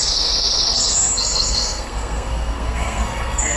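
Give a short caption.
Songbirds chirping and trilling on and off in riverside trees, over a faint low rumble.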